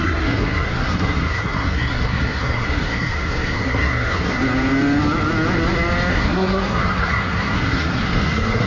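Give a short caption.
Rotax Max Junior two-stroke kart engine under racing load, its pitch sweeping up as it revs out and falling back off the throttle, several times over. A steady high whine runs underneath.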